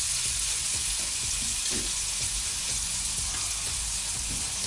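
Giant tiger prawns sizzling in butter, olive oil and garlic in a frying pan: a steady frying hiss.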